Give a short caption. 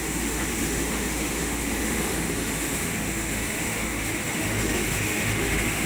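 Samrat threshing machine running steadily while green mustard plants are fed in and threshed, its drum and blower making a continuous mechanical noise over the drone of the tractor engine that drives it.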